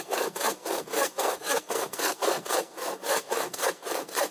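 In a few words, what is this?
saw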